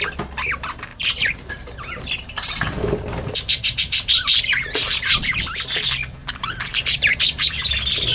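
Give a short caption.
A flock of budgerigars chattering, a dense stream of rapid high chirps and warbles with a few brief lulls.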